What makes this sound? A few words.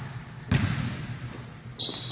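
basketball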